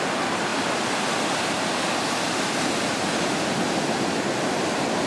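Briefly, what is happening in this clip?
Ocean surf breaking and washing up a sandy beach: a steady wash of waves, with no single crash standing out.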